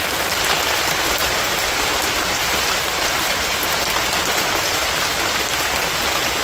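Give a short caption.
Steady rain falling, an even hiss with scattered sharp ticks of single drops striking a surface.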